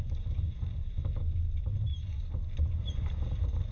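Low, fluttering rumble of an off-road vehicle's engine at low revs, with a few faint knocks.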